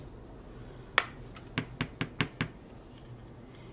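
Small plastic pot of Brusho watercolour crystals handled on a tabletop: one sharp click, then about half a second later a quick run of five or six clicks and taps.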